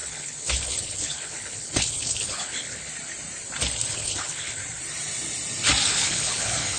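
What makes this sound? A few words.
water tap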